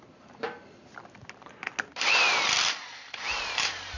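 Handheld electric power driver running down the head bolts on a Copeland 4R/6R semi-hermetic compressor, in two short bursts about halfway through and a second later, the first the loudest, each with a motor whine that falls in pitch. Light metal clicks come before them.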